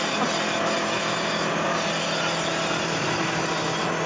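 Steady mechanical hum of workshop machinery running, holding several fixed pitches, with a single light clink near the end.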